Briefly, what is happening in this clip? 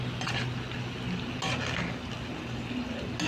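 A spatula stirring chicken, onion and tomato in a metal frying pan, knocking and scraping against the pan about a dozen times at uneven intervals, over a faint steady sizzle of the sauté.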